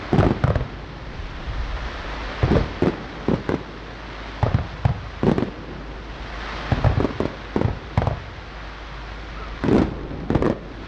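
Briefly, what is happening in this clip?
Fireworks display: aerial shells bursting in loud bangs at irregular intervals, often two or three in quick succession, over a continuous rushing noise.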